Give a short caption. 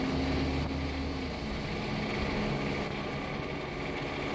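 A Scania N94UD double-decker bus heard from inside the lower deck while under way. Its five-cylinder diesel engine runs steadily, the engine note climbing and dropping back several times as it works through changes of speed and gear.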